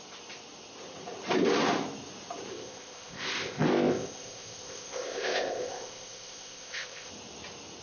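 A large thin stainless steel sheet being shifted and lifted by hand: three short swishing, rattling noises, about one and a half, three and a half and five and a half seconds in, the middle one the sharpest and loudest.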